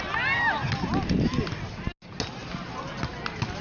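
A volleyball struck by players' hands and arms during a beach volleyball rally: sharp slaps on the ball, the loudest about a second in and again halfway through, with lighter ones near the end. Players' voices are heard around them.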